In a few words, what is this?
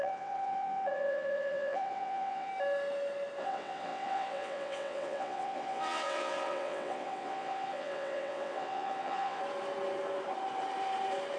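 railroad crossing alarm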